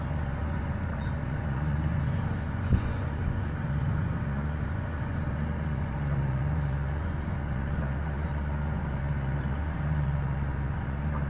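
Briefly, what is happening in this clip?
A ship's engine running steadily with a low, even rumble and a steady machinery hum.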